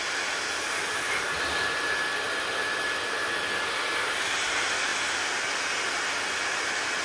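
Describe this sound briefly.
Handheld hair dryer running steadily, its fan and airflow making an even rushing noise.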